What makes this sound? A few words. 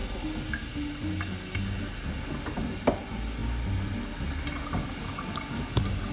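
faucet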